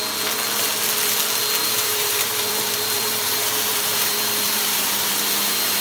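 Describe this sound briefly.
Corded bagless upright vacuum cleaner running steadily on carpet, its motor hum shifting slightly in pitch as the head moves, with a very light crunch and a few faint ticks of fine dirt being sucked up.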